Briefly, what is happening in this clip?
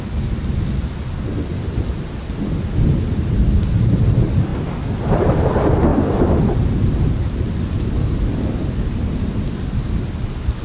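Thunder rumbling in rolling swells over steady heavy rain.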